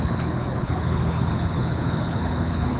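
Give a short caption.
Outdoor ambience: insects chirring steadily in high-pitched phrases, over a low, steady rumble.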